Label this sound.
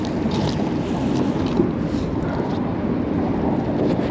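water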